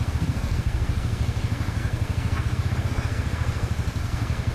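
An off-road vehicle's engine idling steadily with an even, low pulsing beat.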